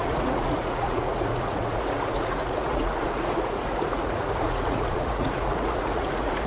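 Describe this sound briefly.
A rushing stream: flowing water making a steady, even rush with no breaks.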